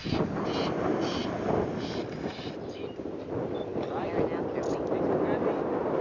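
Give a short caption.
Strong wind buffeting the microphone, a loud, uneven rumble that rises and falls with the gusts.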